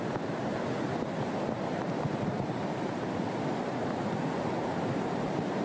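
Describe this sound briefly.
Steady rushing noise of water and wind, an even roar with no engine note or other distinct events, unchanging throughout.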